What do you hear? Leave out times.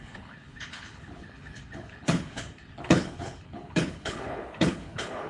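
Stock exhaust piping being knocked loose from the car: light metal clinks.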